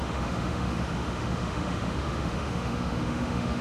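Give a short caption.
Steady low hum of a running dehumidifier.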